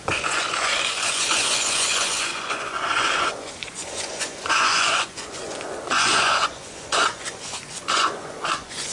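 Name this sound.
stirring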